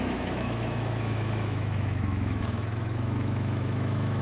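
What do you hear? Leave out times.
Four-wheeler (ATV) engine restarting.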